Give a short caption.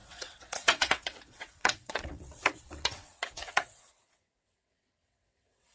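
Handling noise.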